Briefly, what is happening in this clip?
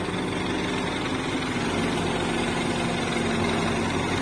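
Backhoe loader's diesel engine running steadily as it digs soil, its note shifting a little as the digging arm works.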